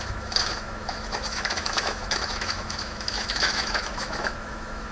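AFL trading cards being flicked through and handled, a run of light, irregular papery clicks and rustles.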